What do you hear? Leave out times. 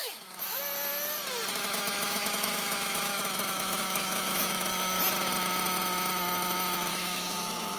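Nitro glow engines of 1/8-scale RC buggies idling steadily with a high, buzzy note while being warmed up.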